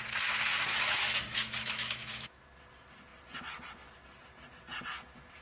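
A loud crackling hiss for about two seconds that stops abruptly, then a knife slicing through a seared steak on a wooden cutting board in three short cutting strokes.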